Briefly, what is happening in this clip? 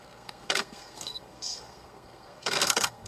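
Camera shutters clicking irregularly, singly and in quick runs.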